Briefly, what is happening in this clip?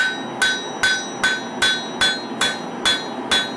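Hand hammer striking a red-hot katana blade on a steel anvil, forging the blade's bevels.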